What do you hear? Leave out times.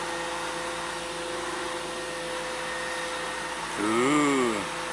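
Boom truck's hydraulic crane and engine running with a steady whine while hoisting a pallet of shingles.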